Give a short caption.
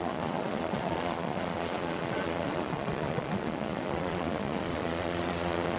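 Enclosed autorack freight cars rolling past close by: a loud, steady rumble of steel wheels on rail.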